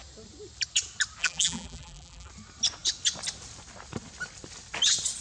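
Young macaques squeaking: two quick runs of four or five short, high-pitched squeaks, then a louder, longer squeal near the end.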